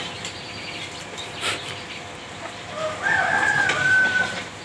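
A rooster crowing once, about three seconds in: a rising start, then a held note lasting about a second and a half. A short knock comes before it.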